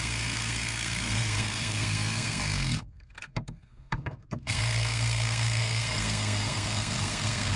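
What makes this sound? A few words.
power tool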